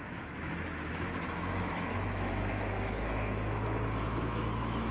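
A motor vehicle's engine running close by: a low, steady hum that grows louder over the first two seconds, holds, then cuts off abruptly near the end, over general street traffic noise.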